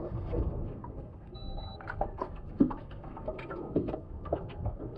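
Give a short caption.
Choppy, wind-driven waves slapping and gurgling against a small boat's hull, with irregular knocks and a low wind rumble.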